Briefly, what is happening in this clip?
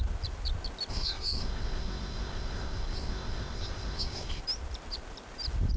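Wind buffeting the microphone in gusts, a low rumble that swells and fades.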